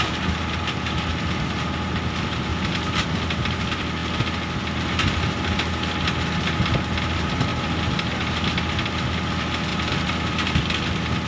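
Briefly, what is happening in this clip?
Steady engine drone and road noise of a vehicle driving along a highway, heard from inside it, with frequent small clicks and rattles throughout.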